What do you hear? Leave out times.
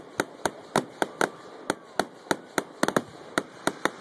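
Fireworks display.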